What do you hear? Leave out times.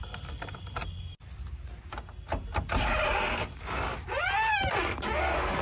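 Loud clunks and knocks from the cab door of a JCB 3DX backhoe loader being opened and shut.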